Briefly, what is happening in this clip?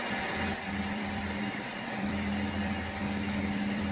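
Milling machine running steadily while cutting a small boss down to diameter. A low hum under the steady whir drops out briefly several times.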